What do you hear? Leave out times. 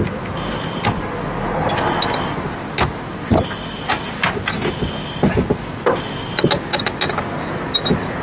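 Irregular clicks, taps and light clinks of hand work on a boot-lid hydraulic pump unit, metal and plastic parts knocking as the pump is lifted and turned and a clear cup is handled against it.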